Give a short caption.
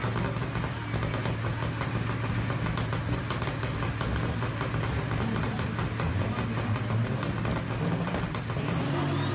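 Semi-truck diesel engines pulling loaded trailers and accelerating hard. A dense, pulsing engine note gives way to a high turbo whistle that climbs and drops back at each gear change.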